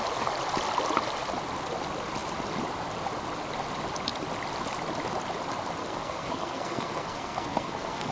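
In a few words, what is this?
stream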